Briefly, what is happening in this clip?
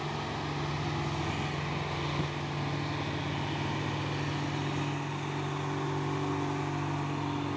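Heavy diesel trucks climbing a steep hill, their engines running in a steady low drone with no sharp changes.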